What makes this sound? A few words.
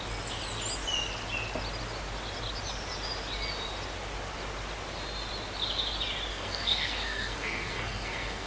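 roe deer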